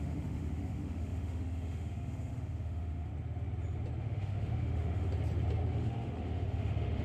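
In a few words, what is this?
diesel locomotive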